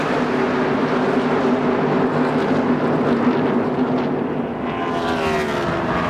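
A field of NASCAR Winston Cup stock cars running at full throttle, their V8 engines making a loud steady drone. About four and a half seconds in, cars pass close by and their engine pitch slides.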